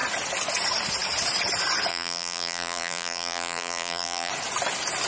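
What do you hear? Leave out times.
Outdoor nature ambience: a steady high-pitched insect drone over an even hiss, with a few short bird calls scattered through.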